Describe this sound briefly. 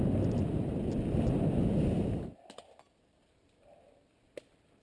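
Wind buffeting the microphone of a bike-mounted camera, mixed with tyre rumble on a dirt trail, as a mountain bike rides fast downhill.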